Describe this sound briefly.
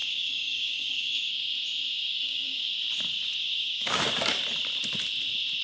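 A steady, shrill drone of insects that does not change in pitch or level. Scattered clicks, snaps and rustles sit on top of it.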